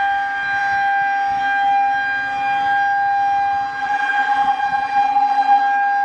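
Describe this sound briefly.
Federal Signal 2001-130 rotating electromechanical outdoor warning siren sounding its steady alert tone, one held pitch that swells and fades as the horn turns.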